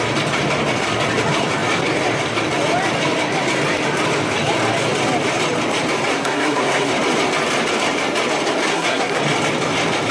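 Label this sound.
roller coaster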